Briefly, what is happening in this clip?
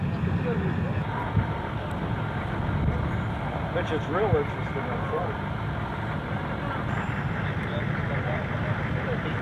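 Engines of tracked armoured personnel carriers running as they move, a steady low drone.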